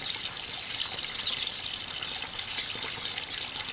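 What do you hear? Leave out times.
Water spilling steadily over a small stone garden waterfall, under a busy chorus of small birds chirping throughout.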